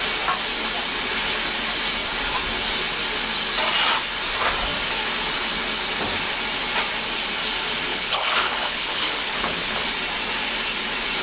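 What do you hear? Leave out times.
BR Standard Class 9F steam locomotive hissing steadily as it stands in steam.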